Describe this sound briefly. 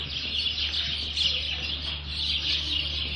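Many small birds chirping and chattering together without a break, over a steady low hum.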